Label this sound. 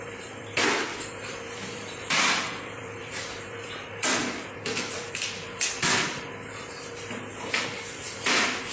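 slap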